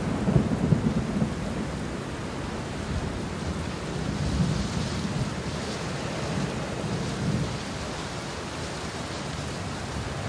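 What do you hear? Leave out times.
A rainstorm.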